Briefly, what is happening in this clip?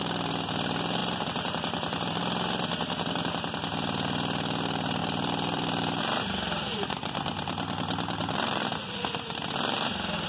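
Drag-racing motorcycle engine warming up: it runs steadily.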